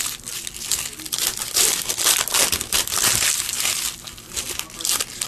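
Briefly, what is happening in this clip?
Foil wrappers of Donruss basketball card packs being torn open and crinkled by hand, a dense run of crackling that goes on without a break.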